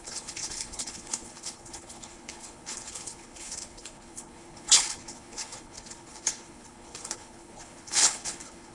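Plastic trading-card pack wrapper crinkling and rustling as it is torn open and handled, with two louder crackles about four and a half and seven and a half seconds in.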